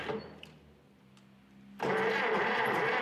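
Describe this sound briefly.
Starter cranking the 1964 Minneapolis Moline M602's gasoline engine, which turns over but does not fire; the owner thinks this is probably a fuel delivery problem.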